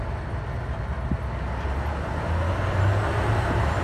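Claas Lexion 585R combine harvester running, a steady low engine drone under a broad rushing noise as it blows dust out the back. The sound grows louder about halfway through.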